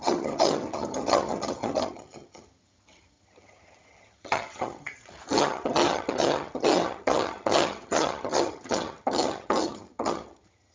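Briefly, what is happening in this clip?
Homemade wooden scrub plane with a highly cambered blade taking coarse shavings across the grain of partially air-dried Atlantic cedar. Two runs of quick strokes.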